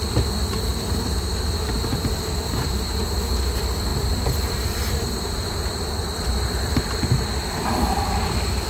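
Russian honey bees buzzing around an opened hive during a honey harvest, a steady low drone, over a thin steady high trill.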